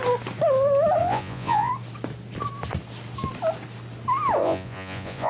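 Pomeranian–Yorkshire terrier cross puppies whining and whimpering: a string of short, wavering high cries, some sliding down in pitch, the loudest near the end.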